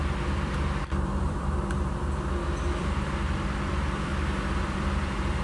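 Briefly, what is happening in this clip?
Plasser & Theurer Duomatic 09-32 CSM track tamping machine running: a steady engine drone with a rapid low pulsing underneath.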